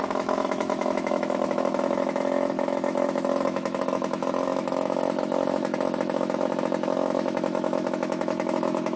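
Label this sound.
outboard motor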